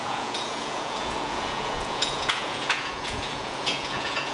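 Gym din: a steady noisy background broken by scattered sharp metallic clanks and clinks of weights and machines.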